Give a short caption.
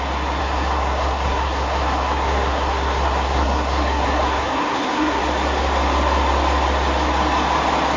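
Diesel railcar of the Hanayome Noren train idling at the platform: a steady engine hum with a deep drone beneath, broken by two brief clicks.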